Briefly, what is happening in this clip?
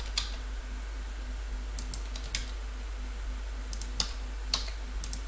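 Irregular clicks of a computer mouse and keyboard keys, with scroll-wheel ticks, over a steady low electrical hum.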